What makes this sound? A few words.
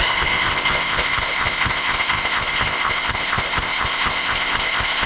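starter motor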